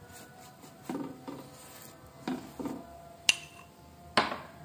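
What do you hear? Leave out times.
A spatula and utensils knocking and scraping against a nonstick frying pan as pan-cooked pizza dough is worked loose and turned over: scattered sharp clicks over a light rubbing.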